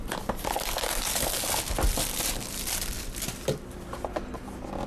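Plastic shrink wrap on a trading-card hobby box crinkling and tearing as it is slit and pulled off, a run of crackles and rips that thins out over the last couple of seconds.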